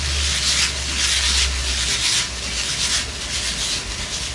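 Wooden spatula stirring and tossing fried rice in a pan, a series of soft, irregular scrapes. A low hum under it fades out about halfway through.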